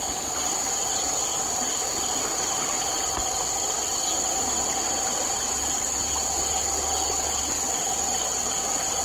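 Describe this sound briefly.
A steady, high-pitched chorus of insects droning without a break.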